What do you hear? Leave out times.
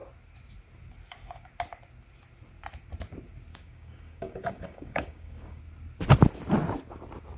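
Handling noise: scattered clicks, knocks and light rubbing as a plug-in phone charger is swapped in a plug-in power meter.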